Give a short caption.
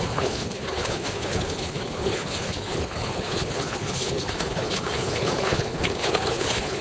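A small motorboat's engine running steadily under way on choppy water, with wind buffeting the microphone and waves splashing against the hull.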